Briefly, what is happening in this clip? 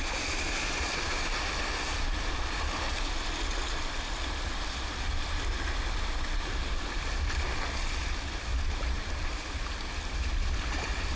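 River whitewater rushing steadily around a kayak, with a low rumble of wind buffeting the microphone.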